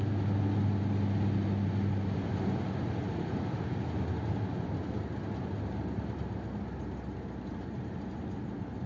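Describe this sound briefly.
1957 Ford Thunderbird's V8 running as the car is driven, heard from inside the cabin with road noise.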